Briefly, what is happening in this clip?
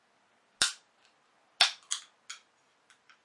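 Aluminium can of carbonated ginger beer being opened.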